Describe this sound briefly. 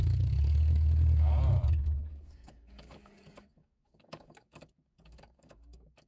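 Old Renault 5 Campus four-cylinder petrol engine being started after standing.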